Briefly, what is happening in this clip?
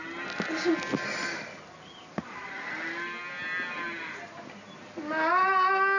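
Cattle mooing from a trackside field: a series of long, drawn-out calls.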